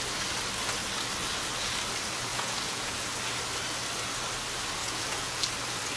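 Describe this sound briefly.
Steady rain falling: a continuous, even hiss of rain with now and then a single drop tick standing out.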